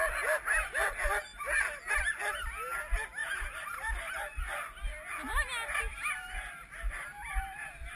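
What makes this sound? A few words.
sled dogs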